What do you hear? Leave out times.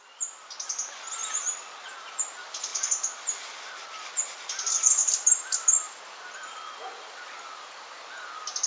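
Fire-breasted flowerpecker singing: thin, very high-pitched notes, many in quick runs of ticks, coming in several bouts. Under it, a fainter, lower bird call repeats steadily.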